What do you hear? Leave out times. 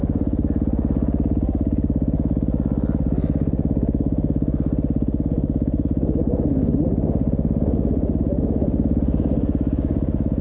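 Off-road motorcycle engines revving.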